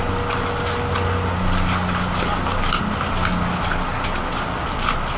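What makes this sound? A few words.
trading cards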